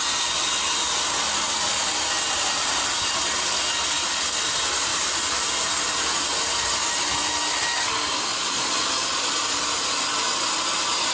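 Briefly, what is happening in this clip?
Homemade band sawmill running with its blade cutting lengthwise through a large teak log: a steady, noisy hiss of the blade in the wood over the drive.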